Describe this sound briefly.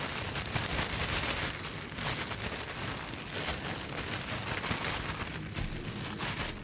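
Thin plastic bag crinkling and rustling as it is handled and shaken with a donut and granulated sugar inside.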